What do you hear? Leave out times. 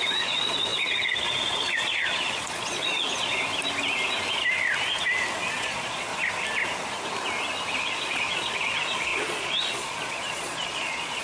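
A wild turkey tom gobbling at times over a chorus of songbirds singing and chirping.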